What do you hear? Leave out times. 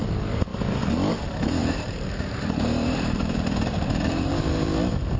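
Gas Gas dirt bike engine being ridden on a trail, its pitch rising and falling over and over as the throttle is opened and closed and the gears change.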